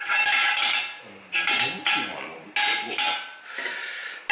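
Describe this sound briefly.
An aluminium frying pan and pot clatter and clink against the metal pot supports and windscreens of two Primus camping stoves, the Eta Power and the Eta Spider, as they are set down, shifted and lifted off.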